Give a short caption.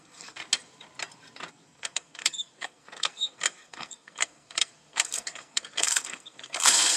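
Manual hydraulic log splitter being pumped by hand.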